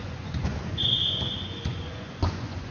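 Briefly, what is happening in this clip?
A volleyball rally on a wooden gym court, echoing in a large hall.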